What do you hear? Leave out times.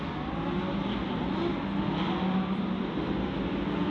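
A pack of GT3 race cars accelerating together at the race start.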